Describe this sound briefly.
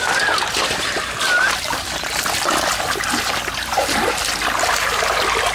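Hands splashing and scooping through shallow muddy water and mud, with many small irregular splashes and trickles.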